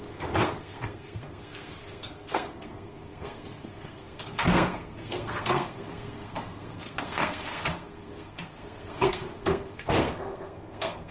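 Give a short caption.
Scattered knocks, clicks and bumps of someone moving about a small kitchen, like cupboard doors, footsteps and things being handled, over a faint steady hum.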